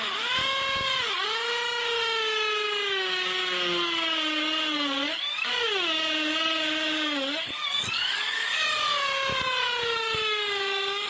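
INGCO ID6808 13 mm, 680-watt impact drill in hammer mode, boring a 10 mm masonry bit into concrete to widen an earlier 6 mm hole. The motor's whine sinks slowly in pitch as it is pressed into the concrete. It picks back up when the pressure eases: near the start, about halfway through and about two-thirds of the way in.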